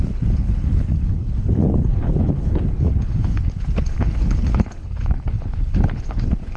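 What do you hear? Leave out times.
Mountain bike descending a dirt trail: a continuous low rumble of tyres on dirt, with frequent knocks and rattles from the bike jolting over bumps and wind on the microphone.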